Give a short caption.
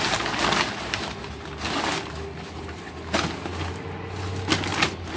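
Heavy kraft-paper yard-waste bag crinkling and rustling in irregular bursts as a gloved hand digs through its contents.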